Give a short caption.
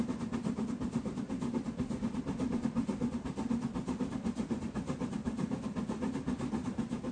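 Metre-gauge steam locomotive under way, heard close behind it: a fast, steady beat of exhaust chuffs over the rumble of the train running on the rails.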